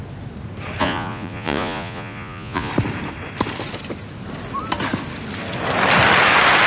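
Tennis rally on a grass court: a serve and about half a dozen sharp racket strikes and ball bounces over the first five seconds. Then the crowd applauds, swelling to the loudest part near the end.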